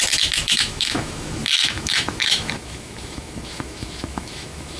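Wooden stick stirring and scraping two-part epoxy on a clear plastic lid: a quick run of sticky scraping strokes for about three seconds, then fainter, sparser strokes.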